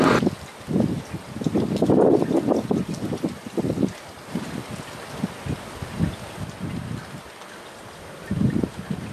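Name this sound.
fire engine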